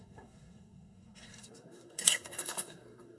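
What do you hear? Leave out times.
Glass pint mason jars with metal lids and bands clinking and knocking against one another as they are handled and set down on the counter, in a dozen or so irregular sharp clinks over a steady low hum.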